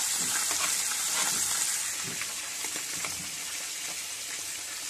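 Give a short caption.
Spice-coated fish frying in hot oil in a pan.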